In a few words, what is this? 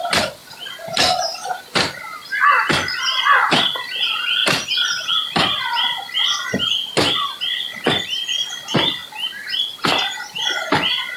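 hoe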